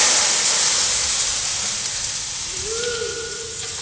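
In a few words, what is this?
noise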